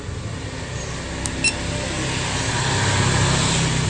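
A motor vehicle passing by on the road, its engine and tyre noise swelling to a peak a little over three seconds in and then easing off. Two short clicks sound about one and a half seconds in.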